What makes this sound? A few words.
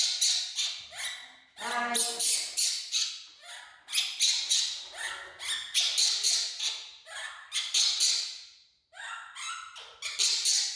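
monkey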